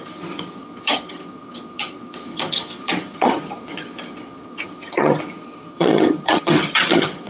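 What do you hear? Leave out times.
Orange packing tape being peeled off the grey plastic paper transport unit of a Lexmark staple, hole-punch finisher, with plastic clicks and knocks as the part is turned over and set down on the table.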